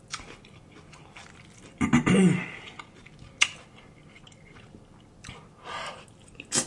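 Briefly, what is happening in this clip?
Close-miked eating of spaghetti.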